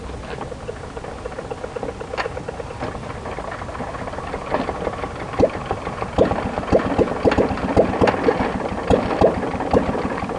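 1930s Guidetti Condor stationary engine running slowly and unevenly as it is started: a faint steady running at first, then irregular sharp firing knocks from about halfway through, before it dies away near the end.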